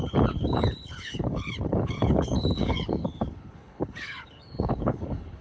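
Gulls calling: many short honking and squealing calls, with a quick run of calls a little past the middle, over a loud low rumble.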